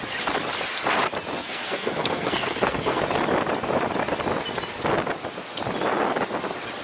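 Outdoor city street ambience: steady noise of passing vehicle traffic with scattered short clicks and knocks.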